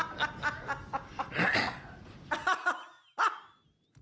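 A woman laughing hard: a run of short 'ha' bursts about four a second, a breath drawn in near the middle, then a few more laughs trailing off.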